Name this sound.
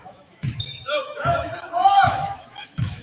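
basketball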